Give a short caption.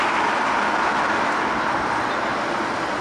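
Road traffic noise.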